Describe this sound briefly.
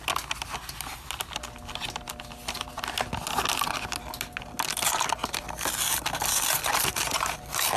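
Cardboard candy boxes with clear plastic windows being handled close up: crinkling, tapping and scraping.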